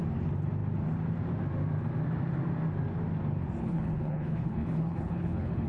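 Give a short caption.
Weichai WP6NG210E50 natural-gas six-cylinder engine of a Higer KLQ6935GC5 city bus, running while the bus drives.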